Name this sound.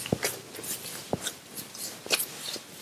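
plastic gloves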